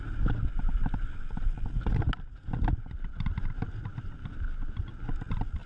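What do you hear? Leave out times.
Mountain bike ridden fast down a dry dirt trail: a steady rumble of tyres and rushing air, broken by frequent knocks and rattles of the bike over bumps and roots.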